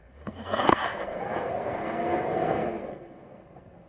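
Off-road 4x4 SUV engine revving hard as the vehicle climbs a muddy rutted slope, with a sharp knock about a second in. The revs hold high for about two seconds, then fall away near the three-second mark.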